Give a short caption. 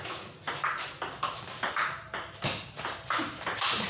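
Table tennis rally: the ball clicking off paddles and the table top in quick, irregular strikes, with short pauses between points.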